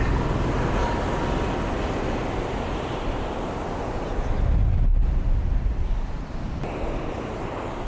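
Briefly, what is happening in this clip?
Sea surf and light wind at the shore.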